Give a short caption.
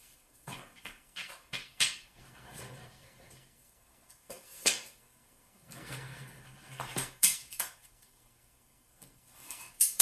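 Hands opening a cardboard box of hockey card packs and taking the packs out: irregular cardboard clicks, scrapes and foil-pack rustles.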